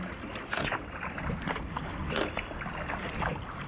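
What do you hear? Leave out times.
Kayak being paddled: repeated paddle strokes splashing and dripping, with water running along the hull.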